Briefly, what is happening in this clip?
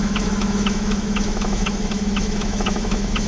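Steady, evenly spaced mechanical ticking over a continuous low hum.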